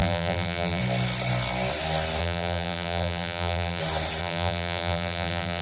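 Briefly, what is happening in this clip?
Battery power tool spinning a 7mm socket on an extension, running out the bolt that holds a brake pedal position sensor.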